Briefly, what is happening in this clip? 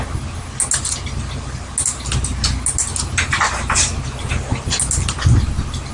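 Irregular, fairly quiet clicking at a computer, from mouse buttons and keys, over a faint steady low hum.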